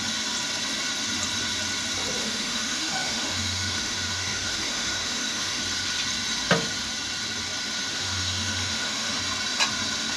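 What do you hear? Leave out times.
Leftover battered fried chicken sizzling steadily in hot oil in a large aluminium wok as it is reheated.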